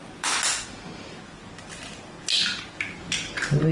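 A raw egg tapped against the rim of a stainless steel mixing bowl and cracked open: a sharp tap about half a second in, then a short run of clicks about two and a half seconds in.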